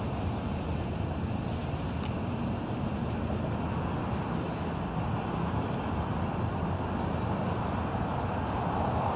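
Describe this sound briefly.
Chorus of insects singing, a steady high-pitched hiss that doesn't change, over a faint low background hum.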